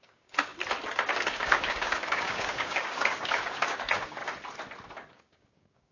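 Audience applauding, breaking out suddenly about half a second in and dying away near the end.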